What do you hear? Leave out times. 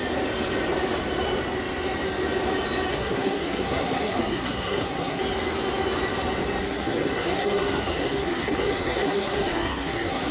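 Amtrak Auto Train's enclosed autorack cars rolling past at speed: steady rumble of steel wheels on the rails, with a continuous high metallic squeal of wheel tones riding over it.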